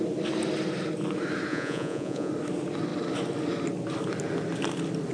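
Footsteps crunching over sandy, pine-needle-covered forest floor at a walking pace, over a steady low hum. A single sharp click near the end is the loudest sound.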